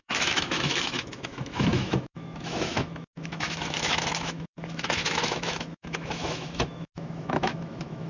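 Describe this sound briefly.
Groceries being restocked into a fridge: plastic bottles and containers knocking and clattering as they are set in place, with packaging rustling. The sound comes in quick bursts, each cut off abruptly, over a faint low hum in places.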